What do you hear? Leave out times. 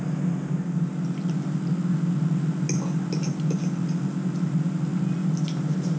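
A few light clinks of a utensil against a dish or glass.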